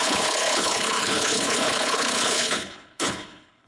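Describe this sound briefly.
Impact wrench hammering steadily as it drives a ball joint press, pressing a new ball joint into the steering knuckle.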